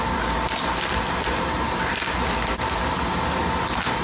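Plastic snack bag crinkling as it is handled, a few short scattered crackles over a faint steady hum.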